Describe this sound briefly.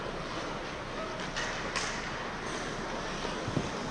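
Hockey game play.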